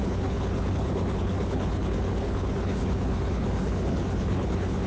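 Light helicopter's engine and rotor noise heard from inside the cabin: loud and steady, with a low hum under a broad rushing din.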